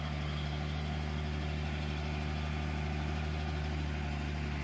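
Diesel engine of a loaded Hino dump truck pulling slowly uphill in low gear, a steady deep drone.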